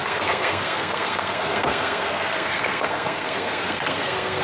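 Sailboat moving slowly under power: a steady low hum over wind and water noise, with a few sharp knocks on deck as fenders are handled, the loudest just under two seconds in and fainter ones about a second and two seconds later.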